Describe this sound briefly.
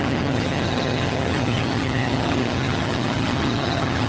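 A steady low engine hum with several pitches, growing gradually louder, with faint short high chirps coming and going above it.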